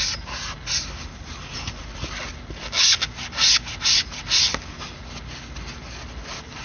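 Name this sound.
eraser scrubbing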